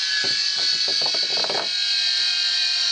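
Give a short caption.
Tesla turbine made from hard-drive platters spinning at high speed, a steady high-pitched whine with hiss. Several short knocks and clicks come as it is handled on the bench.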